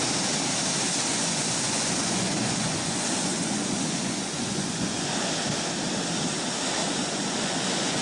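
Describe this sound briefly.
Ocean surf: waves breaking and washing in a steady hiss that swells now and again as sets come through.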